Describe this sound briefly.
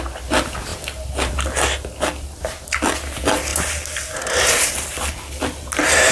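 Crunchy chewing of raw green chillies.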